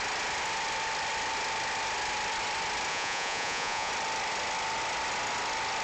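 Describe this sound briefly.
Honda-engined three-phase portable generator starting.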